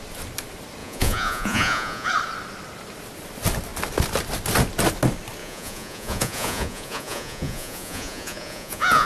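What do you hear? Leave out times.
Burned-out sheet-metal stovepipe being handled and worked loose from the wood stove: scattered clanks and knocks of thin metal.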